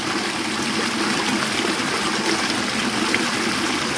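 River water flowing and trickling steadily over rocks.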